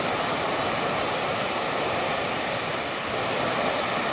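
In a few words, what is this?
balloon burner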